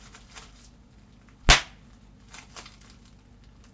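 Desk handling noise: one sharp slap or knock, then two light clicks, as objects are handled on a desk.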